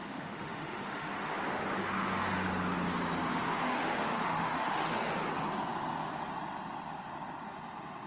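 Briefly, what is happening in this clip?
A procession of tow trucks driving past one after another, the engine and tyre noise swelling and fading as each goes by, with pitches dropping as they pass.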